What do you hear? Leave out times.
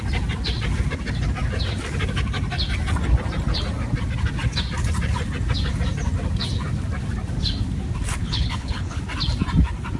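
Dogs panting.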